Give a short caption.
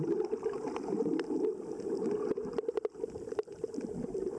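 Muffled underwater sound picked up by a camera in a waterproof housing: a steady low wash of moving water.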